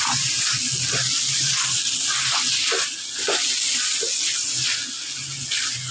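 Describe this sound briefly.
Bitter gourd and chana dal frying in a pan, with a steady sizzle, while a spatula stirs and scrapes against the pan in frequent short strokes.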